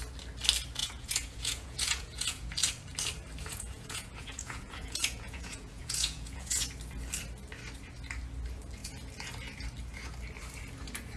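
Cat biting and chewing a piece of crisp green vegetable held in a hand, making sharp wet crunches about two or three a second.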